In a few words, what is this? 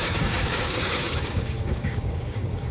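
fabric rustle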